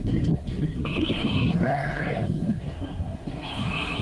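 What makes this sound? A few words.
sheep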